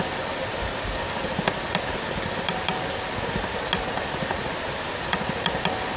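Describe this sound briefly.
Underwater sound of a flowing river over a gravel bed: a steady hiss with sharp clicks at irregular intervals, some in quick pairs.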